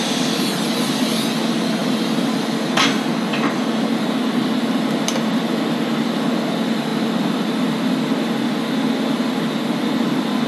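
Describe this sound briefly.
TIG welding arc buzzing and hissing steadily as steel gusset plates are tacked onto a bracket.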